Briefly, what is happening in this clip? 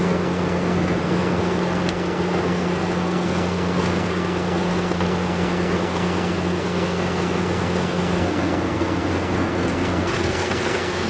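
Terex Pegson 4242SR mobile impact crusher running while it crushes limestone into sub-base, a steady heavy engine and crusher drone.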